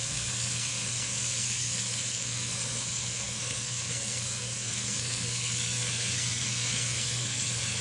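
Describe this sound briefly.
Diced zucchini, yellow squash and eggplant sizzling steadily in a red enamelled Dutch oven as they brown.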